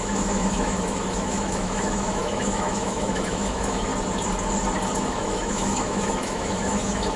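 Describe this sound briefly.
Water running and splashing steadily in a goldfish aquarium, with a steady hum underneath and a few faint ticks.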